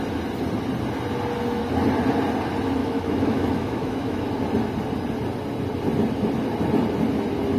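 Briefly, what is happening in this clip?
SRT Red Line electric commuter train running along the line, heard from on board.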